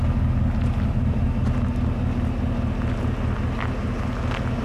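A Ford SVT Raptor's 6.2-litre V8 idling with a steady low exhaust rumble. There are a few faint crunches from footsteps on gravel.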